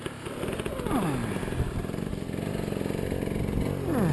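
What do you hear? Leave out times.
Dirt bike engine approaching and slowing.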